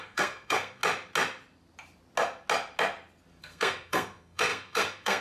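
Small hammer tapping a maple rocker down onto the leg tenons of a Windsor rocking chair, seating the joints. Sharp wooden knocks come in three quick runs of blows, about three a second, with a short pause between runs.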